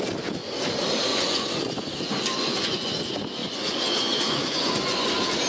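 Storm-force wind, gusting to 61 knots, blowing through the masts and rigging of moored sailing yachts: a loud constant rush with several high whistling notes held over it.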